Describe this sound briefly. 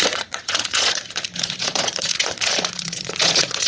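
Candy wrappers being crinkled and torn open by hand.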